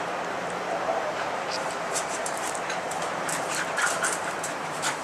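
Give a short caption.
Two dogs play-fighting: faint scuffling and short clicks of claws and jaws.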